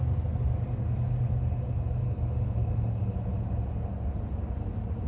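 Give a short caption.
A motor vehicle running steadily, a continuous low engine and road rumble whose engine note shifts slightly in pitch now and then.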